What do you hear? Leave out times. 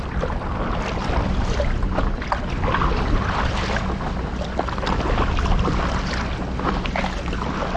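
Water lapping and splashing against a moving paddle board.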